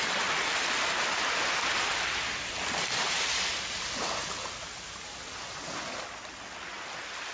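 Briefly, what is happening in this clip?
Surf washing up a sandy beach.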